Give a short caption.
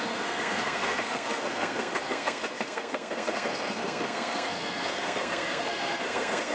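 Norfolk Southern freight train passing close by.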